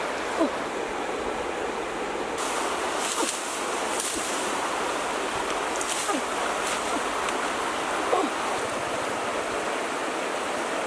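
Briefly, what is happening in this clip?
Steady rushing of a shallow river flowing over stones.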